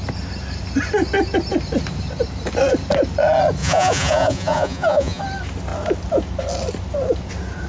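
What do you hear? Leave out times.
Short animal calls, repeated in quick series, over a steady low hum.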